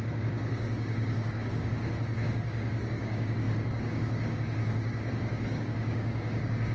Sound effects > Objects / House appliances
My washer and dryer running at the same time and creating a composite rhythm. Recorded on my iPhone 15 Pro and edited in Logic Pro X.
electric, household